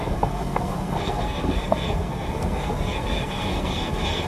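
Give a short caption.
A pickup truck eases through a shallow creek crossing, heard as a steady low rumble from a hood-mounted camera.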